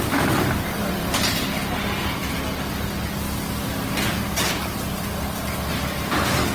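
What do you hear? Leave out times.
Steady hum of quilting machines running in a factory hall, with a few short knocks and rustles.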